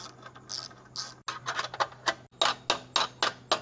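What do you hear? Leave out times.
Hand tool clicking as the stock exhaust of a BMW R 1300 GS is unbolted.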